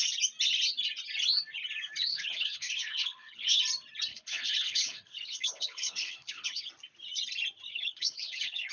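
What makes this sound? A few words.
budgerigar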